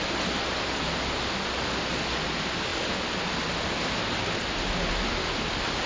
erkrath, neandertal, talstr, düssel unter brücke
lebhafter, eingegrenzter düsselfluss unter betonstrassenbrücke
soundmap nrw:
social ambiences/ listen to the people - in & outdoor nearfield recordings
neanderthal, talstrasse, brücke